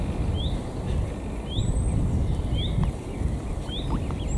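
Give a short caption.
A small bird calling over and over in short, evenly spaced chirps, with a higher note coming in between them, over a steady low rumble.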